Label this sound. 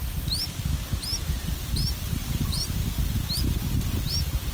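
bulbul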